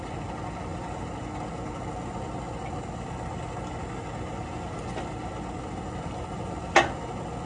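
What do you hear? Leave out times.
A steady low hum with a handful of sharp clicks and knocks scattered through it.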